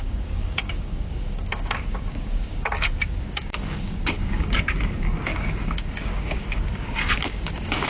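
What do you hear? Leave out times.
Irregular light clicks and rattles of plastic as a thin LED cable is pushed and pulled through the bare dashboard frame and air vent housings.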